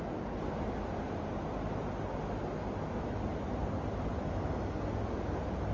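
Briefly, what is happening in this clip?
A vehicle engine running steadily with a low hum under a constant rushing noise of wind and road.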